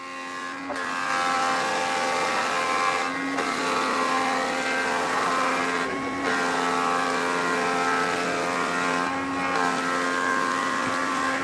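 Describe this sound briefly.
Home-built multi-head wood planing machine running under load as a timber beam is fed through it, its motor giving a steady hum and whine over the hiss of the cutters.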